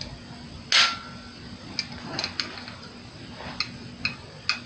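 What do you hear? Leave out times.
Daisy Red Ryder BB gun's cocking lever being worked.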